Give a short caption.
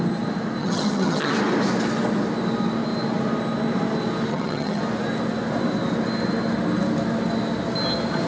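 Driverless electric forklifts (AGVs) driving and manoeuvring.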